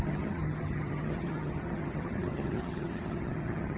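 Steady wind and water noise on an open boat, with a faint steady hum underneath.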